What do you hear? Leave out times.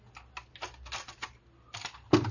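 Hard plastic parts of a Takara Tomy G1 Victory Leo transforming robot toy clicking and clacking as hands turn it and move its limbs. The clicks are sharp and irregular.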